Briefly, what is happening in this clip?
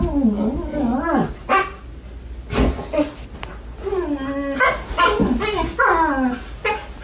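Dogs whining and yowling in long, wavering calls that slide up and down in pitch.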